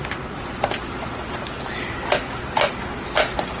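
Small sharp clicks of hard plastic: a faint one, then three clear ones about half a second apart, from a small plastic toy bottle handled in a child's hands.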